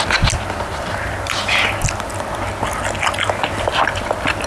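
Close-up chewing of soft marinated goat meat: irregular wet mouth clicks and smacks, busiest at the start and again in the second half.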